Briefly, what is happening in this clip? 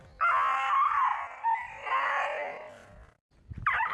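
A dog giving drawn-out, wavering cries.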